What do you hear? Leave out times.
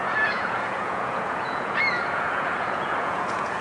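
Geese honking: several short calls scattered through, over a steady background din.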